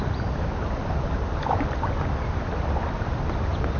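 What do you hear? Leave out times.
Wind rumbling on the microphone, with a small songbird giving rapid series of short high chirps in three bursts.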